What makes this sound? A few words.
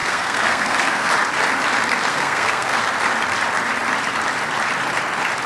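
applause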